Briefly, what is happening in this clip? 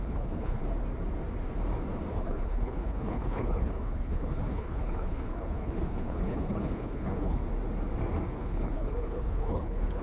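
Interior sound of a moving metro train carriage: a steady, loud rumble of wheels and running gear.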